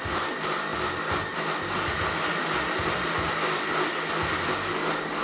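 Electric blender (mixer grinder) running steadily, puréeing spinach into a green paste for palak paneer.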